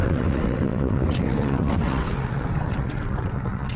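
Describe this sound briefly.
Steady road traffic rumbling on the bridge.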